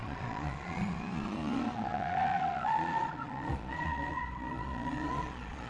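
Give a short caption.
Classic Mini's A-series four-cylinder engine revving hard, rising and falling again and again as the car is flung through tight turns, with tyres squealing on tarmac.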